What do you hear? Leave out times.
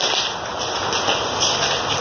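A few short clicks and rubs from a handheld phone being moved, over quiet room tone.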